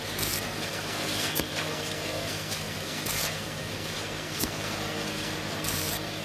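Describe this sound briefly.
Small battery-powered DC motor driving a miniature conveyor belt.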